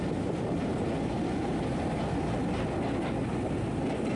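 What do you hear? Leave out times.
Open-air sightseeing rail cart of the Takachiho Amaterasu Railway running along the track, a steady noise of wheels on the rails.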